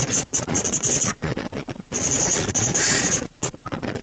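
Charcoal pencil scratching on Bristol paper in two runs of quick shading strokes, with a short pause between them.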